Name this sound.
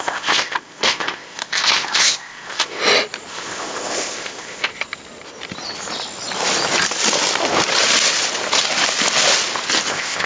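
rifle, footsteps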